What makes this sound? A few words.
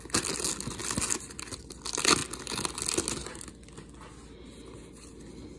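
card pack wrapper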